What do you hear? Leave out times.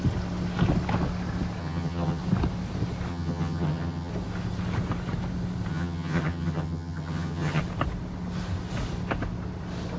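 Automatic tunnel car wash heard from inside the car: cloth strips and brushes swish and slap over the body and glass while water and soap spray.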